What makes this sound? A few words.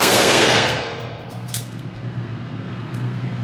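gunshot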